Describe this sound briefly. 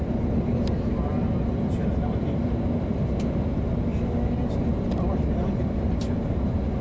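Steady drone of a motor coach at motorway speed heard from inside the passenger cabin: engine hum with tyre and road noise, and scattered faint ticks and rattles.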